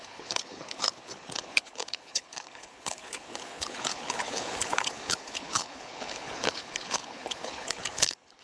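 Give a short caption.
Eating sounds: chewing and crunching field crab close to the microphone, with many sharp clicks of metal spoons on ceramic plates.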